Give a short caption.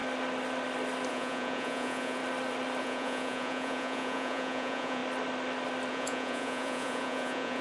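Small electric fan running steadily, a constant motor hum over an even rush of air.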